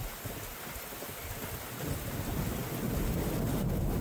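Steady rain with thunder rumbling in about halfway through and growing louder: the thunder of a close lightning strike, just on the other side of the house.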